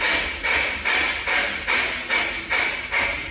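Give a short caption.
Breath of fire through the left nostril alone.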